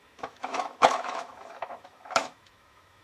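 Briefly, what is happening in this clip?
Rummaging through a kitchen cutlery drawer: chopsticks and metal cutlery clatter and clink against a plastic tray in three bursts of clicks, with short pauses between.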